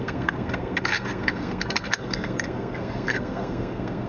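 Light metallic clicks and ticks as long 1/4-inch bolts are fed by hand through the holes of an aluminum pole clamp and bracket, with a quick cluster of clicks near the end, over a steady low background hum.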